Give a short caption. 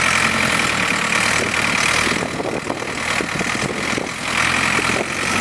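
Ford 555C backhoe's Ford industrial diesel engine running as the machine pushes snow with its front loader bucket, the engine note shifting as the load changes.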